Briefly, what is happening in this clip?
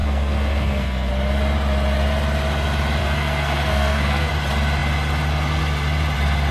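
Heavy diesel engine of earth-moving machinery running steadily, a continuous low hum.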